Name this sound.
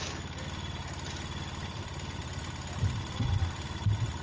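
truck engine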